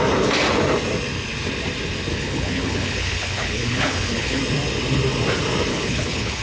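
Oxy-acetylene torch flame hissing steadily against a copper refrigerant line joint during brazing, with a sharp click about half a second in. Near the end the hiss swells as the wet rag around the hot copper boils off its water as steam.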